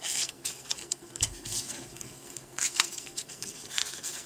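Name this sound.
trading cards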